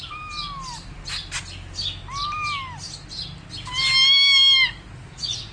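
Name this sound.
kitten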